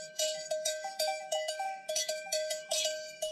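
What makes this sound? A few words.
cowbell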